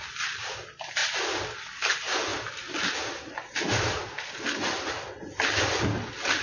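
Hands stirring and turning oil-coated rolled oats, seeds and nuts in a plastic bowl: a repeated rustling swish with each stroke, about one or two a second.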